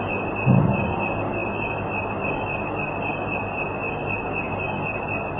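Pause in a recorded talk: steady hiss from the recording, with a constant thin high whine running through it, and a brief faint low sound about a second in.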